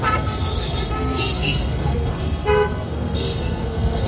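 Road traffic with several short car horn toots, sounding on and off over a steady low rumble of passing vehicles.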